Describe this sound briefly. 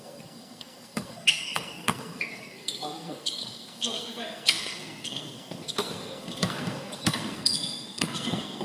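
A basketball bouncing on a hardwood gym floor and sneakers squeaking as players run, with voices echoing in the hall.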